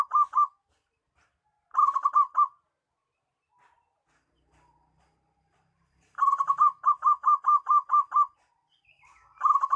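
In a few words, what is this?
zebra dove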